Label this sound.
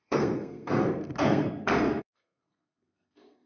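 ceiling grid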